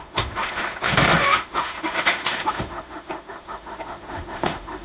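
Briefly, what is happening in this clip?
Sharp knocks of wood on bamboo as a woven bamboo wall panel is beaten into its frame.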